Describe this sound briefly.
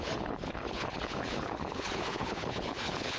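Wind buffeting the microphone over the steady rumble of city street traffic, heard from a car driving through it.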